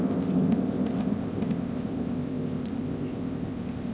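Steady machine hum with one constant low drone, and a couple of faint small ticks.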